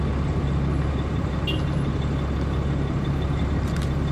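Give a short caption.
Steady engine and tyre noise of police vehicles rolling slowly past in a line, with a low hum that comes and goes.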